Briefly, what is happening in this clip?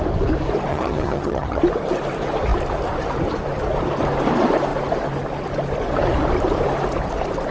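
Shallow river current rushing and gurgling past a wading angler's legs, a steady water noise that swells and eases a little.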